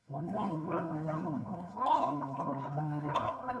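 A man's voice making one long wordless gargling sound, starting about a third of a second in and lasting about three and a half seconds, its pitch wandering up and down.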